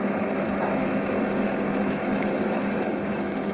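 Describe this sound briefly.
A steady low hum of background noise.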